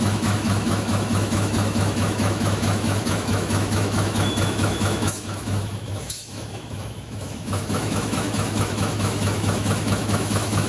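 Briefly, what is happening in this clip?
Automatic high-speed plastic T-shirt bag making machine running.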